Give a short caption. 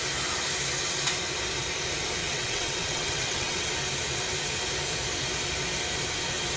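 Large glassworking torch burning with a steady rushing hiss as its flame heats glass turning on a glass lathe.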